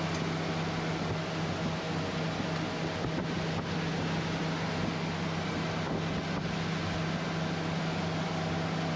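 A boat under way at steady speed: a steady engine drone with a low hum, over the rush of water and wind buffeting the microphone.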